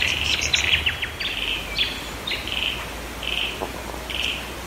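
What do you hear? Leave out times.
Superb fairy-wrens calling: a run of short, evenly repeated chirps.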